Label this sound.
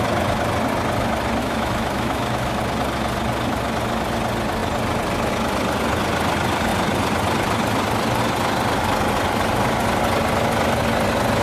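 bus engine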